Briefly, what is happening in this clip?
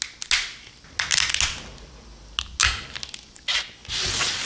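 Flush cutters clipping and snapping resin support structures off 3D-printed resin parts.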